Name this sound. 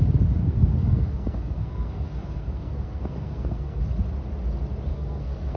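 wind noise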